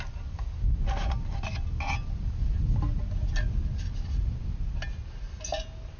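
Metal-on-metal clinks and taps as a cylindrical metal char tin with a wire latch and a steel canteen cup are handled and knocked together. The clinks come irregularly and ring briefly, the brightest about five and a half seconds in, over a steady low rumble.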